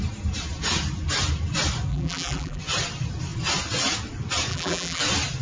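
Cat pawing at crumpled paper, the paper crinkling in short rustles about twice a second.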